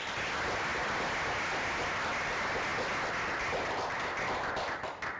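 Audience applauding loudly, beginning abruptly and thinning to a few last separate claps about four and a half seconds in.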